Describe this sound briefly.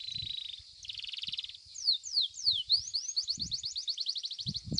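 Domestic 'Belga' canary singing in bursts of fast rolling trills and repeated chattering phrases, with short pauses between them. Patches of low rumbling come and go underneath.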